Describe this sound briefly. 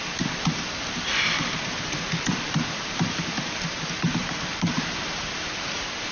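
Laptop keyboard keys clicking at irregular intervals as a login name and password are typed.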